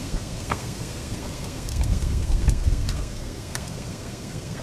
Šlavantai, Lithuania - Water under tree roots by the lakeside
Tiny waves crashing against tree roots on the shore of lake Šlavantas. Recorded with Olympus LS-10.